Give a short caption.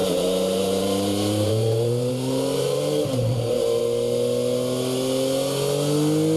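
2016 Triumph Speed Triple's 1050 cc inline-three engine revving hard on a dyno, its pitch climbing through several gears with a sudden drop at each shift. The first runs are on the stock high-mount silencers.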